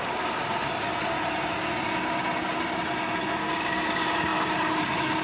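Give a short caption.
Slag processing plant machinery running steadily: a dense mechanical din with several steady hum tones.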